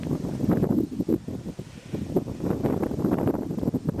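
Wind buffeting the microphone, with the crinkly rustle of a carp bivvy's nylon fabric being pulled and handled.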